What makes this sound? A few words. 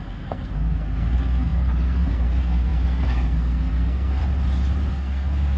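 car engine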